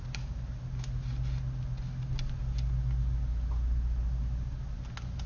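A handful of short, sharp clicks and snaps as a thin plastic guitar pick is worked around the edge of a laptop's bottom cover, catching on and releasing its plastic clips. A steady low hum runs underneath.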